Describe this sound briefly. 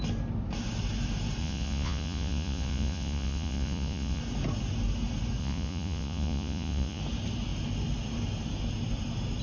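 Touchscreen control panel giving short high beeps as its keys are pressed, in small clusters of quick presses, over a steady machine hum with a few light clicks.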